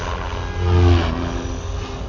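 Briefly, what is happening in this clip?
Blade Fusion 360 electric RC helicopter in flight: a steady high motor and rotor whine.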